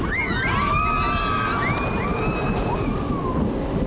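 Several riders screaming in long cries that rise and then hold, as a shoot-the-chutes ride boat plunges down its drop into the water, over a heavy rush of wind and water noise.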